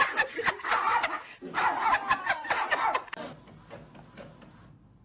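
People laughing hard, breaking off about three and a half seconds in; after that only a faint sound remains.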